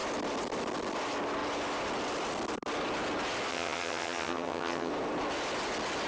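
Heavy wind rushing over the microphone of a KTM sport bike at high speed, with the engine's steady drone faintly underneath. The sound drops out for an instant nearly three seconds in.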